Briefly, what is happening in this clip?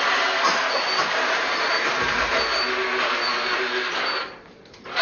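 Wire-controlled toy Pegaso trucks running across a tile floor, their small electric motors and plastic gears whirring steadily.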